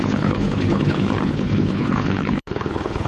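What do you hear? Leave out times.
AH-1 Cobra attack helicopter with its rotor and engines running steadily: an even rotor beat over a broad engine rush.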